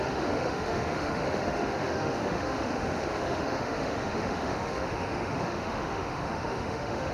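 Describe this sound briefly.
River water rushing steadily, an even, unbroken noise.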